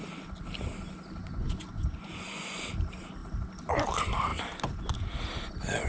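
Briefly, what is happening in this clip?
Wind noise on a camera microphone aboard a fishing boat, uneven and low.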